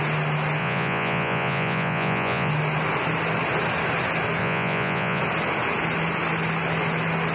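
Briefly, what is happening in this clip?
Jet ski engine running at a steady cruising speed while towing a wakeboarder, its hum holding one even pitch, over a constant rush of churning water and spray from the wake.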